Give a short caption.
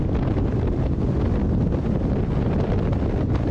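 Wind buffeting a microphone held out of a moving passenger train, over the steady running rumble of the train on the track.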